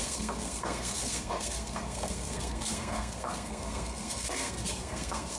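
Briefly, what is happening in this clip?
Light scattered taps, knocks and rustles as a small wooden rolling pin rolls topping dough on plastic wrap over a cutting board, with a faint steady low hum underneath.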